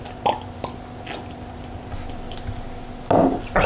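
People drinking at a table: faint sips, swallows and small clicks, then one sharp knock about three seconds in.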